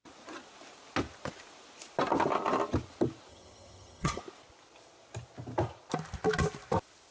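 Irregular wooden knocks and thuds of logs being handled and knocked against each other on a log cabin wall. There is a short scraping clatter about two and a half seconds in, and a quick run of knocks near the end.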